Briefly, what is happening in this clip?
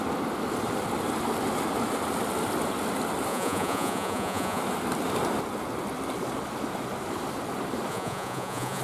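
Steady rush of waves and rippling sea water, with some wind.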